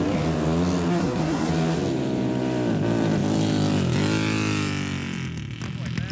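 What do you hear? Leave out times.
Racing vehicle engines on a dirt track. One accelerates hard.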